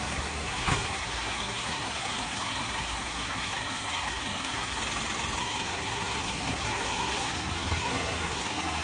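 Engine of a parked delivery box truck idling steadily, with one short knock about half a second in.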